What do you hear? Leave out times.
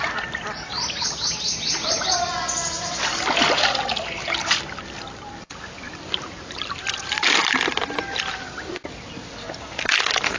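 Shallow pond water splashing and sloshing as hands scoop through it, gathering freshwater mussels into a bamboo basket.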